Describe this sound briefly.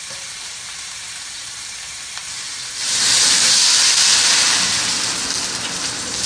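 Food frying in a hot pan: a steady sizzle with scattered clicks and taps of a utensil against the pan.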